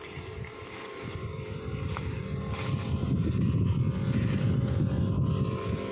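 Electric knapsack sprayer's pump motor running steadily with a constant hum while it sprays. A fluctuating low rumble swells about halfway through and becomes the loudest sound.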